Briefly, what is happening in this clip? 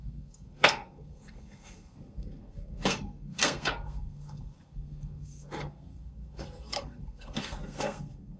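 A UR protective relay's CPU module knocking and scraping against the chassis tracks while it is worked into place, about ten separate clicks and knocks.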